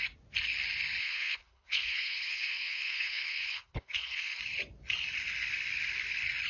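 The bearing of a Comma 2.0 metal fidget spinner whirring as it is flicked into a spin four times. Each spin starts with a sharp flick, runs as a steady high whir for about one to two seconds, and stops abruptly when it is caught by the fingers.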